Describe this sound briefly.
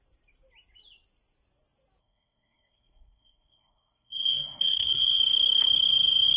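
Crickets and other night insects trilling steadily.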